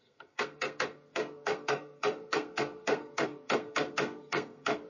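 Hammer tapping a steel pin punch to drive the cotter pin out of a Motobécane moped's pedal crank, freeing the pulley plate for removal. Light, even taps about three to four a second, each with a metallic ring, starting about half a second in.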